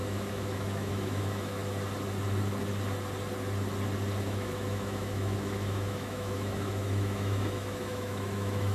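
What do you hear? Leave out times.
Hoover front-loading washing machine turning its drum slowly with a sudsy load, a steady low hum of motor or pump running throughout. This is the suds-lock stage after the first deep rinse of a cotton 90 °C wash, when excess suds keep the machine from going into a fast spin.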